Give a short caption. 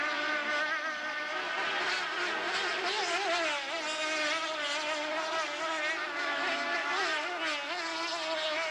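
Several racing powerboat engines running flat out at once, their overlapping pitches wavering up and down as the boats race past.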